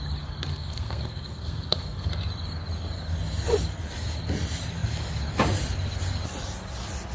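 Steady rubbing on a surface over a low hum, with a few light knocks.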